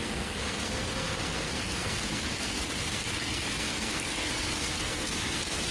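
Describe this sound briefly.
Heavy rain falling steadily on a city street, mixed with the low rush of traffic on wet roads.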